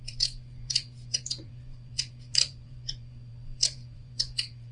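Small pointed scissors snipping the loose ends off fiberglass mesh tape: a dozen or so short, crisp snips at an uneven pace.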